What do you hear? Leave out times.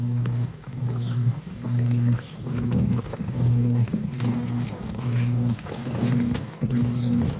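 Wanke Sally 5 kg semi-automatic washing machine agitating a load of cloths in soapy water.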